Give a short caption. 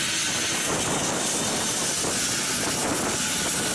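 A-10 Thunderbolt II jets' twin General Electric TF34 turbofan engines running as the aircraft taxi: a loud, steady jet rush with a thin high whine.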